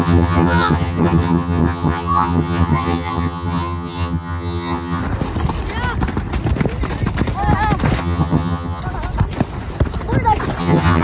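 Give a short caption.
Youth football on a dirt pitch: running footsteps crunching on the gravelly surface, sharp knocks of the ball being kicked, and short high-pitched calls and shouts from the children.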